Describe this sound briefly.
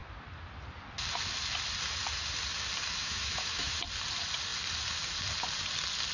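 Bacon strips sizzling in a hot pan on a tent stove.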